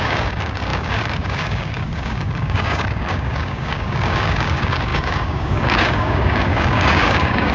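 Wind buffeting a phone microphone: a rough, steady rush with a heavy low rumble that grows a little louder toward the end.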